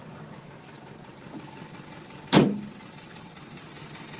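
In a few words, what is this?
car engine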